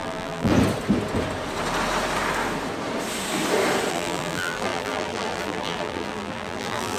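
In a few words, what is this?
heavy truck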